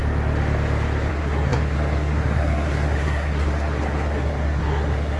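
Small canal boat's motor running steadily at cruising speed, a low even drone with the hiss of water and wind over it.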